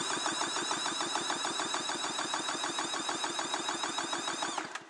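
1994 Polaris SL 750 three-cylinder two-stroke engine cranked over by its electric starter, a fast, even rhythm of pulses that stops suddenly about five seconds in. This is a compression test on the centre cylinder, the gauge climbing to 125 PSI, even with the other cylinders.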